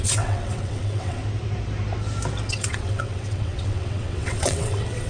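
Water sloshing and dripping as green onions are rinsed by hand in a plastic basin, with two sharper splashes, one just after the start and one near the end.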